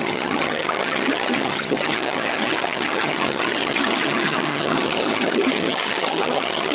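Seawater washing and lapping over shoreline rocks, a steady rushing wash.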